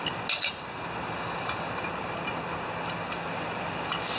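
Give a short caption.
Metal camping cookware and a small canister stove being handled and set up: scattered clinks and rattles from the metal canteen cup, the stove and the gas canister.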